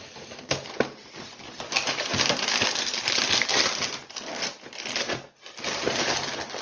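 A cereal box being opened by hand: cardboard flaps pulled apart and the plastic inner bag crinkling and rustling, with scattered small clicks. It cuts off abruptly near the end.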